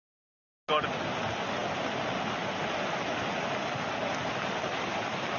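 Silence for about the first second, then the steady rushing of a flood-swollen river in full spate.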